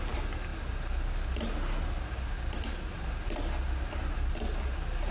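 A handful of sharp clicks from a computer mouse and keyboard, about five spread over a few seconds, over a faint low steady hum.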